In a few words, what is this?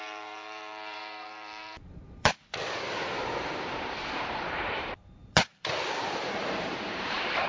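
missile launch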